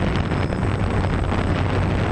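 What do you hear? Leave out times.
Small electric quadcopter's motors and propellers running, heard from a camera mounted on the craft, with air rushing past.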